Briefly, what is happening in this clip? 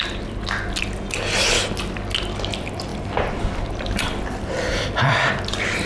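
Close-up eating sounds of two people eating pork leg curry and rice with their hands: wet chewing, lip smacking and biting on meat, with many scattered small clicks over a low steady hum.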